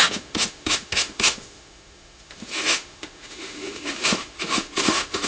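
Paintbrush bristles scraping and dabbing against hard, rough cured expanding foam in short scratchy strokes: a quick run of strokes, a brief pause about two seconds in, then more, fainter strokes.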